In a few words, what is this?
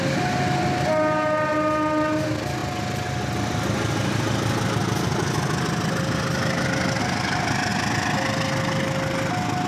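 train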